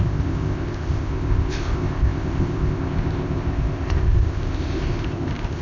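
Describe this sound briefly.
Steady low rumble of a car's engine and tyres heard from inside the moving car.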